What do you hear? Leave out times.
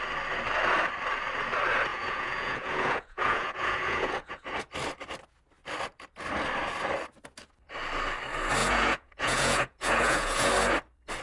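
Power tool cutting through a plastic car bumper: a loud scraping, rasping noise in a series of bursts, each stopping abruptly, with short quiet gaps between them.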